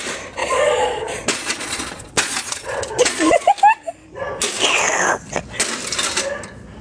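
Sheet-metal computer tower case being smashed: a series of crashing bangs, about one every second, with clattering and rattling of the loose metal panels and parts.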